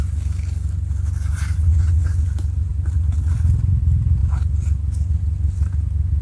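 Low, steady rumble on the microphone, with faint scattered rustles and small snaps of cucumber leaves and stems as side shoots are pinched off by hand.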